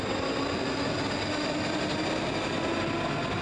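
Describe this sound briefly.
ScotRail Class 320 electric multiple unit running into the platform.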